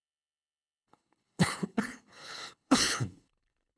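A man coughing and clearing his throat in short bouts, about one and a half seconds in and again near three seconds, with a brief sharp knock between them.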